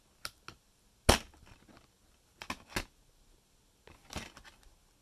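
Sharp plastic clicks and snaps from handling a multi-disc DVD case, with discs and the hinged disc tray being pressed into place. The loudest snap comes about a second in, two more just before and at three seconds, and a softer clatter follows around four seconds.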